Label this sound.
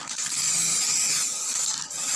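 spray can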